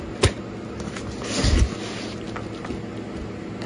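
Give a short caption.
Cardboard shipping carton being handled while its packing tape is slit with a pen-style cutter: scattered scrapes, clicks and knocks of the box.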